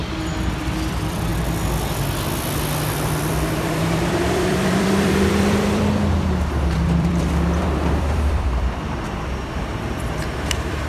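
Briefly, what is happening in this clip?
City street traffic: cars and a coach bus driving past.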